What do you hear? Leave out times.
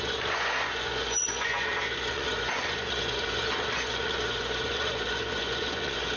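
Borewell drilling rig's engine running steadily.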